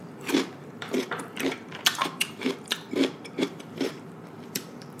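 Close-miked chewing of raw cucumber: crisp, wet crunches about two to three times a second.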